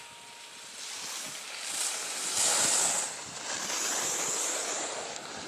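Rushing noise of skiing downhill: skis sliding and scraping over packed snow, with wind on the microphone. It swells about a second in, is loudest around the middle, and eases off near the end.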